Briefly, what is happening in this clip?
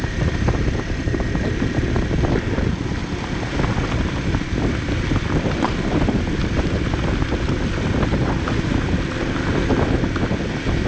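Barton Volcano 50cc moped riding at a steady pace, its small engine humming under heavy wind buffeting on the microphone and the rumble of tyres on a loose gravel road surface.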